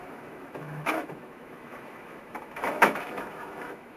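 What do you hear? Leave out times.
Canon inkjet printer's CD-tray mechanism clicking and clunking after a disc print: a series of sharp clicks and knocks.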